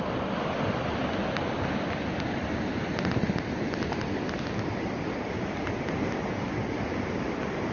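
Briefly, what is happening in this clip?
Swollen creek in flood: fast, muddy floodwater rushing steadily over rocks and flooded grass.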